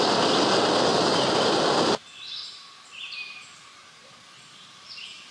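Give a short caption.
Small canister backpacking stove: two sharp clicks.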